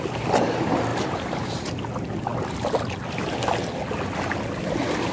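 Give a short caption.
Small waves washing onto the shore and water lapping around a small wooden outrigger canoe as it is pushed off and paddled.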